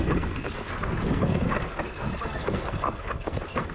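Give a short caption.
Ibis Mojo HD4 mountain bike descending a loose rocky trail at speed: tyres crunching over stones and the bike rattling continuously, with a low wind rumble on the microphone.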